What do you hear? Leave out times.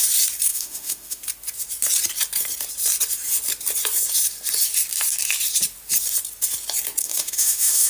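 Paper rustling as a strip is handled and shifted on the page, with rubbing strokes of a small foam ink applicator along the paper's edges.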